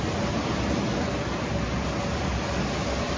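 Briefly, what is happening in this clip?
Automatic car wash equipment running: a steady rush of spraying water and machinery, with a faint steady hum underneath.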